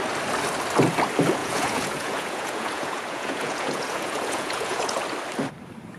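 Lake water splashing and rushing along the hull of a moving canoe on choppy water, with wind. About five and a half seconds in it cuts to a much quieter, soft steady hiss.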